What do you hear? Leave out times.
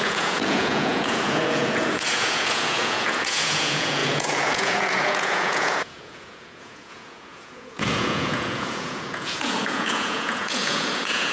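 Table tennis ball clicking back and forth between bats and table in a rally.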